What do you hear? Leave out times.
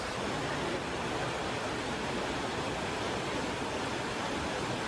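Steady rush of water pouring down a waterslide and cascading over a rock face into a pool, like a small waterfall.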